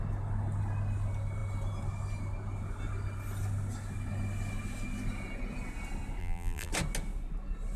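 Steady low hum of the parked van, heard from inside its cabin, with three sharp clicks in quick succession about seven seconds in.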